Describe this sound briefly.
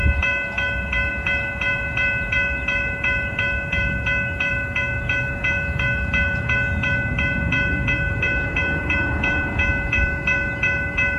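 Freight train of covered hopper cars rolling past: a steady low rumble of steel wheels on rail.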